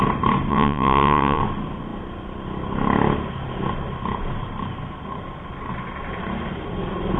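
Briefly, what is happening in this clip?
Small Honda motor scooter engine running at low road speed, heard from the rider's seat as a steady low rumble mixed with road and wind noise.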